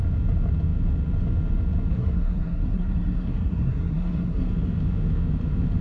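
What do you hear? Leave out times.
Steady low rumble of a vehicle driving along a road: engine and road noise, with a few faint steady high tones above it.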